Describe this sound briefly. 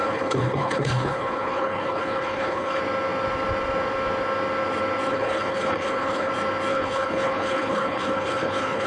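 Metal lathe starting up and running steadily with a constant hum, turning a steel shaft between centres while the tool takes a very light skim off the out-of-round part.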